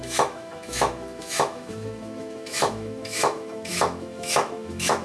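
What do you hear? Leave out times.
Kitchen knife slicing lotus root into thin rounds on a wooden cutting board.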